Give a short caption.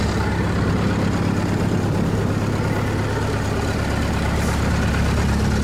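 Engine on a welding rig idling steadily, started without choke.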